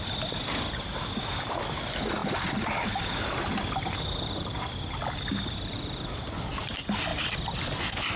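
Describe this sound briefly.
Wading and sloshing through shallow, muddy paddy water.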